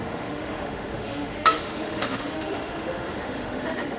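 Crowd chatter in a large hall, with one sharp clink about one and a half seconds in and a fainter one about half a second later.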